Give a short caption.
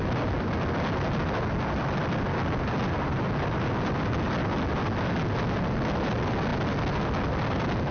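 Loud, steady wind buffeting the microphone over the tyre and road rumble of a Gtech Z9 electric scooter riding along a paved road.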